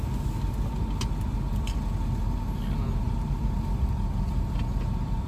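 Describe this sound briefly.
Truck engine running while driving.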